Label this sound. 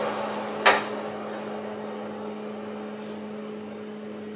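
convection oven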